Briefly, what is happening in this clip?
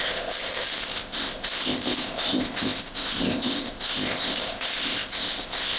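Aerosol spray-paint can hissing in a steady stream as black paint is sprayed onto the steel smoker body, with many small clicks throughout.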